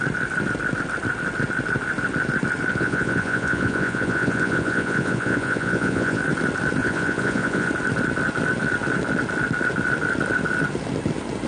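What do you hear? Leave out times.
Heavy rain falling steadily.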